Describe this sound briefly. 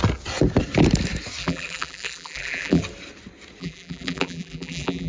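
Handling noise.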